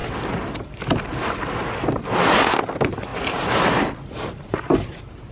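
Gloved hands sliding and smoothing a sheet of black roofing underlayment over an OSB roof deck: a run of rustling swishes with a few sharp taps, the loudest about two and a half seconds in and another about four and a half seconds in.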